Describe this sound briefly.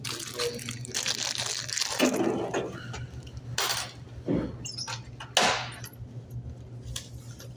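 Irregular rustling and crinkling handling noises at a shop checkout counter, in short bursts, over a steady low electrical hum.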